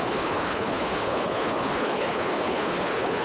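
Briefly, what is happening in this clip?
River water rushing and cascading through eroded rock potholes in a gorge, a steady loud white-water rush.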